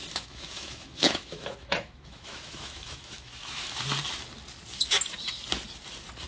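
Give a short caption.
Plastic bubble wrap crinkling and rustling as it is handled and unwrapped, with scattered sharp clicks.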